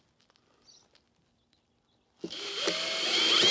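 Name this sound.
cordless drill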